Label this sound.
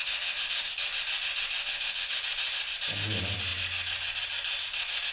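hiss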